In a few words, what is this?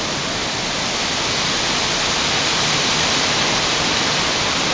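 ambient noise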